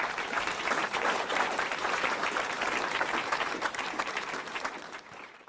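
A small audience applauding with many hands clapping steadily. The applause dies down and then cuts off sharply near the end.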